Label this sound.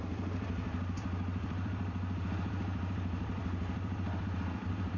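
ATV engine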